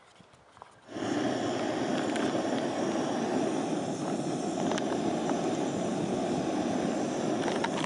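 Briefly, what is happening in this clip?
Canister gas camping stove (an MSR) burning at full flame under a pot.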